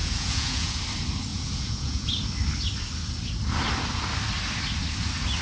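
Garden hose spray nozzle hissing faintly as water is sprayed onto plants, the spray sound dropping away briefly and coming back suddenly about three and a half seconds in. A few faint bird chirps come through.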